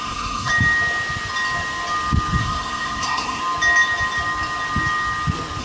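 Chimes ringing: several clear metallic tones struck at uneven moments, each ringing on and overlapping the others, with a few soft low thumps.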